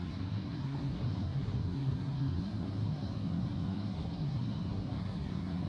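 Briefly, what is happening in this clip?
A low, steady motor hum, like an idling engine.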